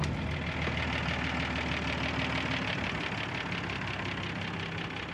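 Ursus 1224 tractor's six-cylinder diesel engine idling steadily.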